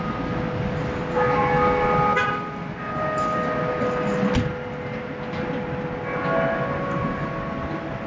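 Church bells ringing at noon: several bells at different pitches struck in turn, their long hum overlapping, with fresh strikes about one, two and six seconds in.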